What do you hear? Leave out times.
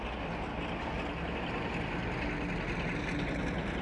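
Heritage diesel locomotive with its engine running, growing steadily louder as it approaches.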